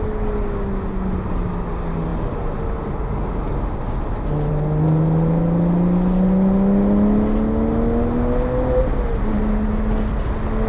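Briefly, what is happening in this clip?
Porsche Boxster S (987.2) 3.4-litre flat-six engine under way at speed.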